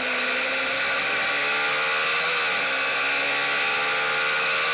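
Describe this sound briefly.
A MiniGP racing motorcycle's engine heard onboard at racing speed, its pitch sagging and climbing as the rider works the throttle through the corners.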